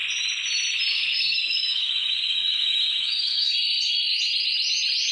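Spanish timbrado canary singing a long, unbroken metallic rolling trill. About three and a half seconds in, a higher run of quickly repeated notes joins it.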